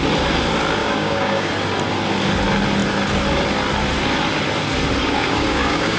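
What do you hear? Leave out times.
Diesel engine of a Vermeer WC2500XL whole-tree chipper running under load as it chips trees, with the grinding of wood being chipped.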